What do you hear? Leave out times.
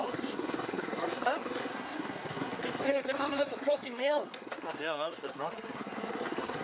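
Ride-on miniature railway locomotive running along the track, a steady hum of the running loco under fast clicking from the wheels and rails.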